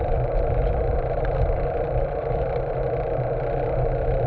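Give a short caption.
Steady wind rush and tyre-on-road noise picked up by a GoPro on a moving bicycle's stem.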